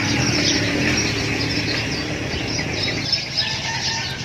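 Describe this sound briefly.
Chickens clucking and small birds chirping steadily, with light splashing as hands work vegetables in a basin of water.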